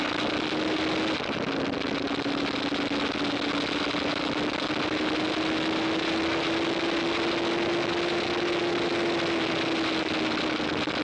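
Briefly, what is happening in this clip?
2015 Yamaha R3's parallel-twin engine running hard at track speed under heavy wind rush over the microphone.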